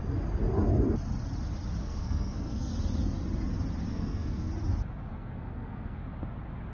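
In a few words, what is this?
outdoor ambience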